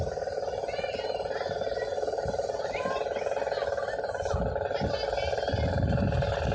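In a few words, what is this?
hum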